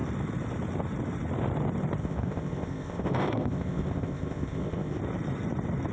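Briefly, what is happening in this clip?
Steady rush of wind buffeting the microphone, mixed with the road and engine noise of a vehicle travelling at speed.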